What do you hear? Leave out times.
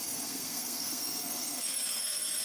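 Home-built turbocharger-type gas turbine engine running.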